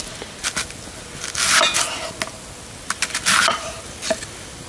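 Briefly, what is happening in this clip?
A knife chopping food on a board.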